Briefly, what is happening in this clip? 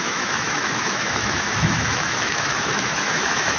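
Heavy rain falling in a dense, steady hiss.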